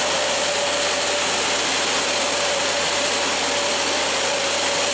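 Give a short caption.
Oscillating fan sprayer rig running while spraying: a loud, steady rush of fan air and spray over the engine, with one steady whine that wavers slightly in pitch.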